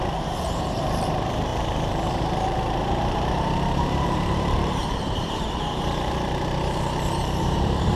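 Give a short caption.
Go-kart engine running at speed, its pitch rising and falling as the kart accelerates out of corners and slows into them, heard from onboard the kart.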